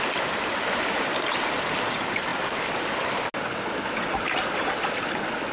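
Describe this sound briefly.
Steady flowing of a river.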